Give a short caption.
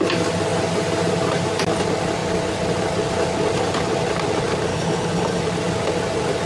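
Screwdriver working the screws out of a Bajaj mixer grinder's plastic back cover, with scattered light clicks and ticks.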